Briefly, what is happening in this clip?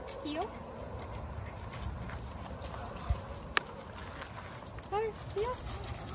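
Young terrier puppy whining in short cries that fall in pitch.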